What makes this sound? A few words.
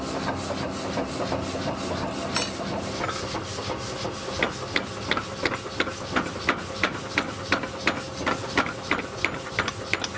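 power hammer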